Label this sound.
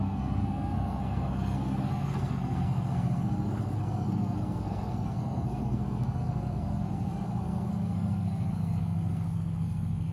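fire truck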